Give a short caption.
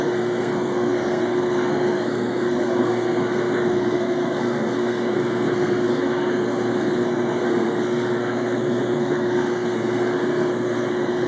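Steady hum and hiss with one constant low tone, unchanging throughout.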